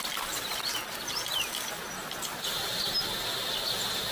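Small birds chirping in short calls over a steady outdoor hiss. A thin, high, steady hiss joins a little past halfway.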